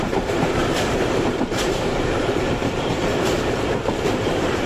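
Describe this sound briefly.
Train running at speed: a steady rumble of wheels on the track with the clickety-clack of rail joints.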